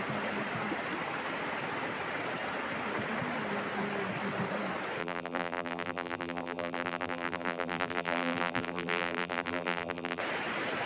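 Steady rushing of a rocky river or stream flowing over stones.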